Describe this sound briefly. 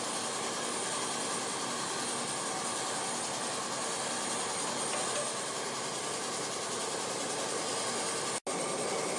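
Aluminum melting furnace's burner firing steadily.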